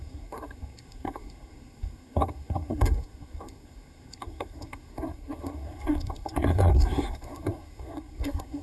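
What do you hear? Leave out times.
Hiker scrambling over loose rock: irregular footsteps, knocks and scrapes on stone, with the rubbing and bumping of a handheld camera mount.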